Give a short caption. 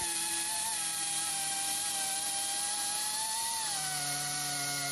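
Electric edge-chamfering trimmer running at high speed with a steady whine.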